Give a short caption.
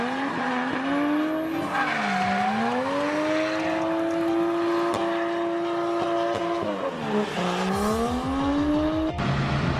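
Drift cars sliding with engines revving hard, the pitch climbing and dropping again and again as the throttle is worked, over a steady hiss of tyre squeal.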